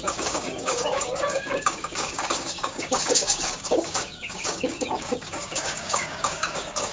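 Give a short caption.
Chickens clucking now and then, over frequent light ticks of beaks pecking feed from a metal tray.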